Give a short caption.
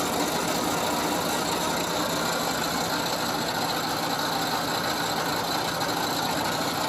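Old belt-driven circular sawmill running.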